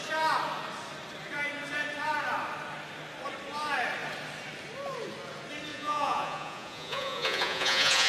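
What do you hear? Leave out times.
A man's voice over an ice arena's public-address system, faint and echoing through the large hall.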